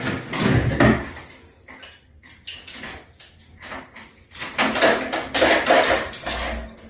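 Steel trap chain and a heavy crunch-proof swivel clinking and rattling as they are handled and crimped shut with fencing pliers. The clinks come in two spells, one at the start and one from about four and a half seconds in, with a quieter stretch between.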